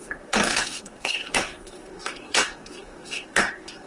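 Glossy Panini Prizm trading cards being flicked off a hand-held stack one at a time. Sharp card snaps come about once a second, with a short rustle of card stock about half a second in.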